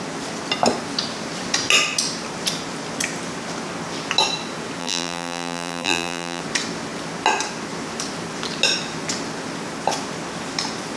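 Cutlery clinking against a dish in irregular taps, about one or two a second, many with a short ringing tone.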